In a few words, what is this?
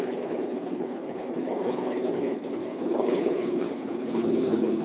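boat engine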